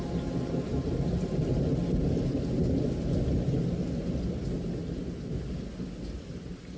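Rolling thunder rumbling over steady rain, swelling to its loudest about one and a half to two and a half seconds in, then slowly fading away near the end.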